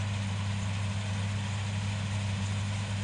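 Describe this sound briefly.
John Deere S670i combine harvester running steadily while harvesting rice, its six-cylinder 9-litre PowerTech PSX diesel giving a low, continuous hum.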